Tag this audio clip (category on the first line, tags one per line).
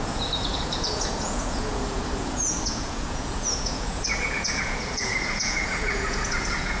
Soundscapes > Nature
data-to-sound
soundscape
modified-soundscape
phenological-recording
artistic-intervention
natural-soundscape
field-recording
raspberry-pi
sound-installation
Dendrophone
alice-holt-forest
nature
weather-data